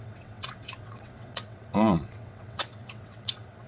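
A man eating chicken wings: sharp, wet lip and tongue smacks, several of them spread through, with a short hummed "mm" that dips and rises in pitch about two seconds in.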